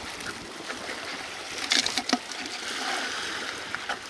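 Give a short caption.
Small waves washing and sloshing over shoreline rocks in a steady noisy rush.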